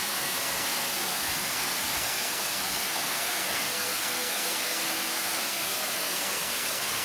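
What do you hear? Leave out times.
Waterfall plunging down a rock face into a pool: a steady, even hiss of falling water.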